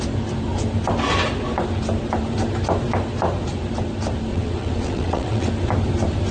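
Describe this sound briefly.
Kitchen knife chopping ginger on a plastic cutting board.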